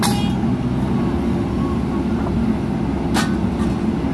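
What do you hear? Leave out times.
Diesel engine of a JCB 3DX backhoe loader running steadily as the machine works its hydraulic arm.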